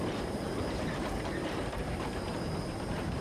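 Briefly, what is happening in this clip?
Narrow-gauge freight wagons rolling past close by, their wheels clicking over the rail joints in a steady clatter.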